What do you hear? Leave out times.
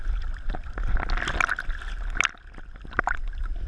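Water sloshing and splashing around a chest-mounted GoPro as a dog swims, with a steady low rumble and many small knocks and clicks against the camera housing.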